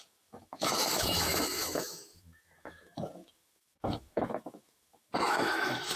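Webbing strap of a Railblaza C-Tug boat wheel pulled hard through its buckle, in two long rasping pulls about four seconds apart, with small rustles and clicks between, as the strap is cinched tight around an inflatable boat's hull.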